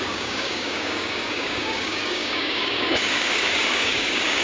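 Steady rushing background noise of a garment workshop, with no distinct machine rhythm.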